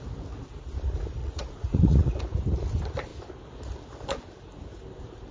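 Lower leaves being snapped off a kalanchoe cutting's fleshy stem by hand: a few faint, sharp clicks over a low rumble of handling, which swells about halfway through.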